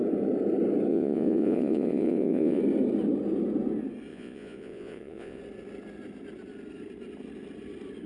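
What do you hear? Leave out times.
Simulated Unimog diesel engine sound from the RC truck's EssOne sound module, played through its small onboard speaker as the model crawls.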